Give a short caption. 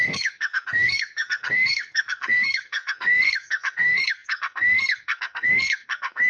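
Grey francolin (dakhni teetar) giving its loud territorial call.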